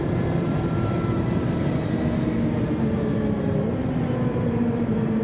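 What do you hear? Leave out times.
Ferrari 488 Pista's twin-turbocharged V8 driven hard on track, its pitch rising and falling again and again as the car accelerates, changes gear and brakes.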